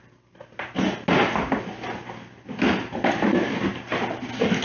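A cardboard shipping box being opened by hand: packing tape ripping and the cardboard flaps scraping and folding back. There are sharp, loud rips about a second in and again near three seconds, with rustling handling in between.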